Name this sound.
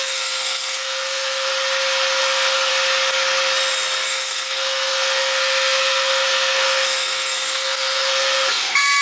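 table saw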